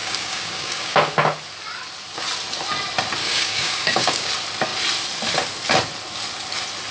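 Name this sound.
frying pan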